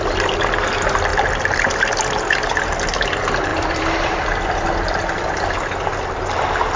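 Spring water trickling and splashing steadily from a stone-walled spring outlet.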